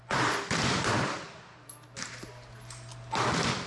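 Pistol shots on a shooting range: three quick shots about 0.4 s apart in the first second, then a single shot about three seconds in, each with a short echoing tail.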